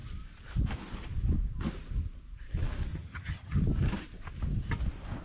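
Footsteps on bare dirt: irregular soft thuds about once a second, with a low rumble under them.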